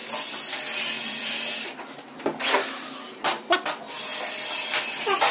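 Cordless drill running in two steady stretches of about two seconds each, driving screws to fix PVC ceiling panels and edge trim to the metal framing. A few sharp knocks fall between the two stretches.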